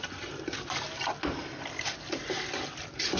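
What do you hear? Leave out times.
Wooden spoon stirring wet chopped zucchini and cucumber relish in its brine in a stainless steel stockpot: wet squishing and sloshing, with irregular light knocks of the spoon against the pot.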